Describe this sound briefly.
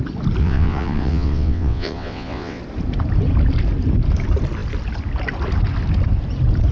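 Kayak paddle strokes in the water, with irregular small splashes and drips as the paddle blades dip and lift, over a low rumble of wind on the microphone.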